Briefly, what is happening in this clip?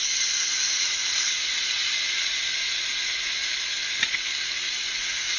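A fork stirring and clicking among raw seasoned chicken pieces in a bowl.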